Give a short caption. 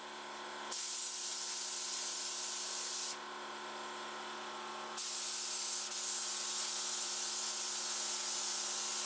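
Air spray gun (gravity-feed) spraying paint in repeated trigger passes: a loud hiss that starts and stops again and again.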